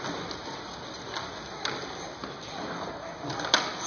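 Rustling and shuffling of children and adults moving about, with scattered small clicks and one sharp click near the end.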